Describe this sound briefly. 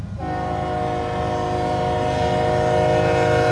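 Canadian Pacific freight locomotive's air horn sounding for a grade crossing as the train approaches.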